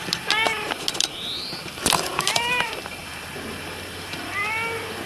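A cat meowing three times, each a short meow rising and falling in pitch. A few sharp clicks come between the first two meows.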